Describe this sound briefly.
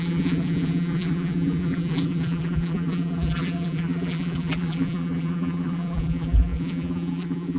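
A small engine running steadily at an even pitch, slowly getting fainter.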